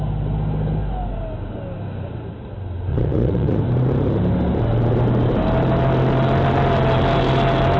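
Soviet tank's diesel engine running, then getting suddenly louder about three seconds in as it pulls harder, with a steady whine joining in near the end.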